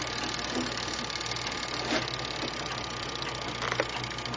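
Freshly serviced J. Kaiser birdcage clock movement running, its escapement ticking fast and evenly. A couple of faint knocks from the movement being handled sound about two and four seconds in.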